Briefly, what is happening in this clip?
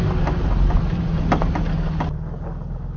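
Old Datsun car's engine running as it drives along a gravel road, with stones crackling and popping under the tyres.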